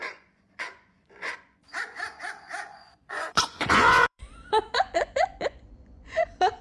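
Dog barking and yipping in short separate calls, with a very loud sudden burst about three and a half seconds in, followed by a woman laughing in quick bursts.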